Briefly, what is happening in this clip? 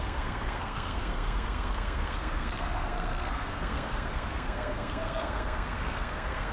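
Steady low rumble of city traffic, with faint, regular footsteps on asphalt.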